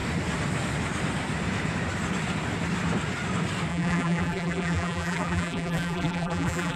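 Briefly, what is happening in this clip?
Freight train wagons rolling past close by: a loud, steady rumble of steel wheels on the rails that runs on without a break.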